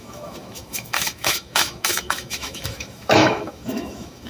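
Tarot cards being hand-shuffled: a run of quick, soft card clicks, with one louder knock about three and a half seconds in as the deck is squared against the wooden table.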